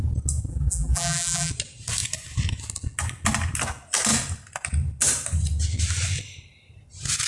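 Sharp plastic clicks and knocks as the detachable faceplate of a Pioneer DEH-6350SD car stereo is handled and snapped back onto the unit. It is an irregular string of clicks, the loudest about four and a half seconds in.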